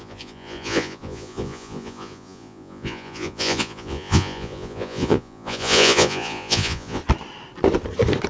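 A cardboard trading-card box being slit open with a small blade and unpacked: scraping, tearing and clicking of cardboard and packaging, loudest about five and a half to six and a half seconds in.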